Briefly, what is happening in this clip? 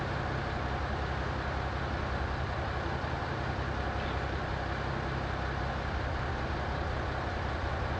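Steady low-pitched machine drone with an even noisy hiss above it and no distinct knocks or clicks.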